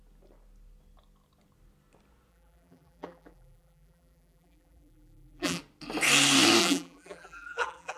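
A man bursts into a loud, breathy laugh about six seconds in, lasting about a second, then keeps laughing in short bursts. Before that there are only faint small sounds.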